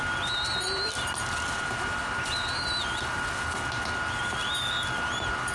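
Young doves squeaking: several short, high-pitched whistled calls, each rising and then holding, about half a second long. A sharp tap comes about a second in, with a few fainter taps later.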